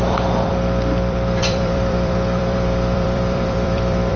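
Steady low mains hum from powered-up electrical gear, with faint clicks about half a second and one and a half seconds in.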